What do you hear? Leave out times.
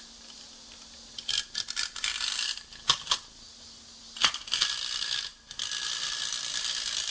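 Tinplate clockwork ladybird toy being wound with its key.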